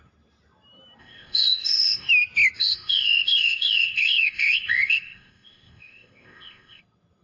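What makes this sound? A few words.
magpie-robin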